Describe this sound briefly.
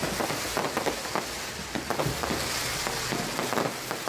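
Fireworks going off.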